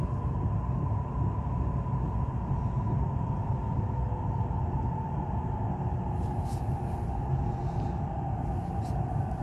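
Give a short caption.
Inside a Nuriro electric multiple-unit train slowing on its approach to a station: a steady low rumble of wheels on rail under a whine from the traction motors.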